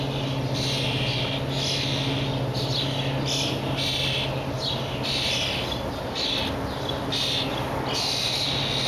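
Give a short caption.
European starling fledglings giving repeated harsh, raspy begging calls as an adult feeds them beak to beak.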